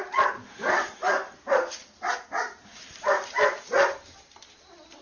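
A puppy barking over and over, about ten short barks in quick succession, stopping about three and a half seconds in.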